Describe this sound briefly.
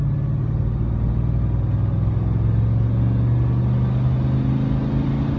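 1999 Chevy Silverado's 5.3L LM7 V8 through a Cherry Bomb Extreme muffler, heard inside the cab under acceleration.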